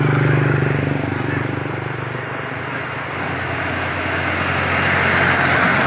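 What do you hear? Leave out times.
Engine of a passing motor vehicle.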